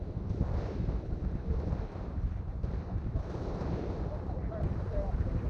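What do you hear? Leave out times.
Strong wind buffeting the microphone over surf breaking and washing up a sand beach.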